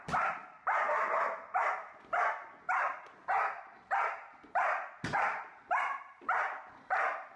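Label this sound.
dog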